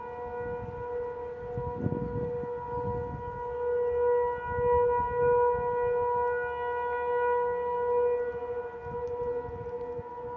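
Federal Signal 500 outdoor civil defense (tornado) warning siren sounding during a test, holding one steady tone that swells and fades in loudness.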